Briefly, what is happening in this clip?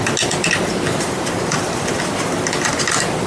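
Hand screwdriver removing the screws from a Denon MC 6000 DJ controller's metal end panel: scattered light clicks and taps.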